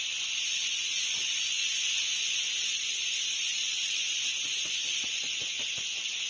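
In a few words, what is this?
cicadas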